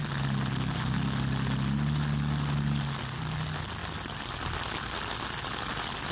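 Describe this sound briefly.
Dump truck's diesel engine running with its pitch shifting up and down.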